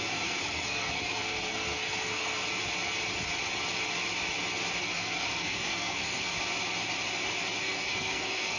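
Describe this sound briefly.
Large band sawmill blade cutting lengthwise through a coconut-palm (glugu) log: a steady, unbroken hiss and whine of the blade in the wood.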